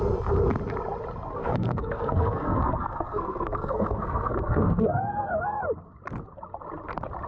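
Muffled underwater sound from a camera submerged in a river: gurgling and bubbling water with scattered clicks and knocks. Around five and a half seconds in there are two short arching tones that rise and fall in pitch.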